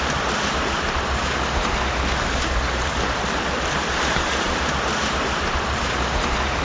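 Steady rushing of a fast river running high.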